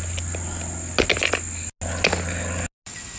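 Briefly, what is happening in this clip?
Silicone pop-it fidget toys and other plastic fidgets clicking and tapping as they are pressed and handled, a string of sharp separate clicks broken by several abrupt cuts.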